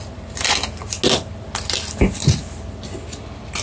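Small metal toggle clasps clinking against each other in a little plastic bag as they are handled, with the bag rustling: a handful of light, separate clicks and clinks and one soft knock about halfway through.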